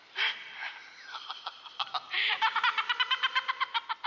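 A boy's high-pitched giggling: a fast run of short laughs in the second half, after a breathy sound about half a second in.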